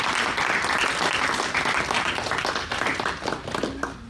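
Small audience applauding, the clapping thinning out and stopping about four seconds in.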